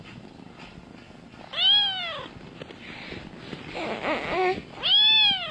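Tabby cat meowing twice, two drawn-out meows that rise and fall in pitch, about three seconds apart.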